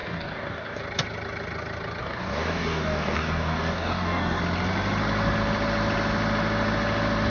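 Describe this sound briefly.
Diesel engine of a CAT DP35N 3.5-tonne forklift running steadily as the truck drives about.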